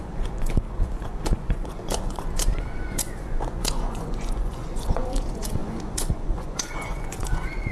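Close-miked chewing of a soft filled bread bun: frequent sharp, wet mouth clicks and smacks.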